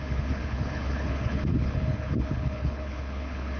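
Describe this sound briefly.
Komatsu PC200 hydraulic excavator's diesel engine running steadily as the machine digs, with a faint steady whine and a few light knocks.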